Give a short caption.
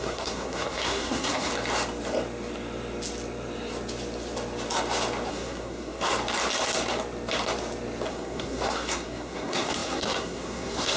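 Hands rummaging through a box of packed parts: plastic bags and packaging rustling, with small parts clicking against each other in scattered short bursts.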